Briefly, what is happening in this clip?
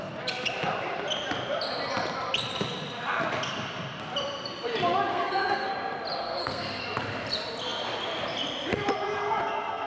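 Basketball bouncing on a hardwood gym court during play, with players' voices calling out and echoing in the large hall.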